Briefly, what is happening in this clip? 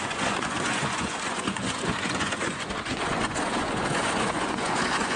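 Plastic ice-fishing sled dragged over crusty snow and ice, a steady scraping, crunching hiss.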